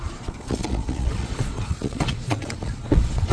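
Scattered knocks and rustling, with a loud sharp thump a little before the end.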